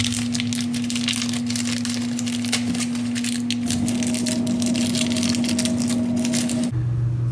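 A plastic parts bag crinkling, with light clicks from handling a thin washer at the wheel hub spindle. A steady low hum runs underneath and drops in pitch near the end.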